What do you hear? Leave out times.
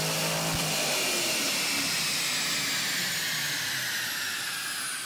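A 2010 Chevrolet Camaro on a chassis dynamometer running hard at the top of a pull.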